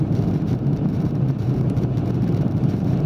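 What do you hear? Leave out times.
Airbus A330-300 cabin noise during the climb after takeoff: the jet engines and the rushing airflow make a steady, deep, unchanging rumble.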